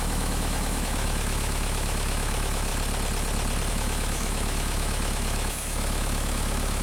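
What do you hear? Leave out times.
Zetor tractor's diesel engine idling steadily with an even diesel clatter, heard close to the engine block.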